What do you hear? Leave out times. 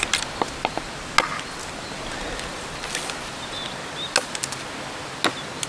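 Hatchet chopping side branches off a fallen branch.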